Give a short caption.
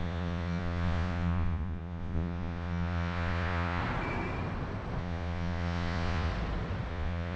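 Street traffic.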